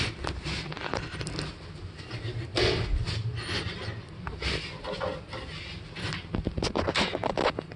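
Footsteps and handling noise over a faint low hum, with a sharp click about one and a half seconds in and a cluster of clicks and knocks near the end as a glass sauna door is pulled open.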